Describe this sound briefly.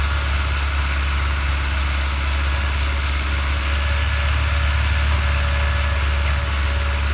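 Diesel tractor engine running steadily as it pulls a seed planter across the field.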